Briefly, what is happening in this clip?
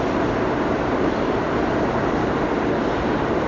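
Steady rumble of an R160 subway train standing at the station platform with its doors open, even in level with no distinct clicks or tones.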